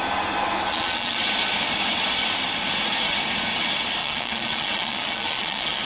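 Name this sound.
lathe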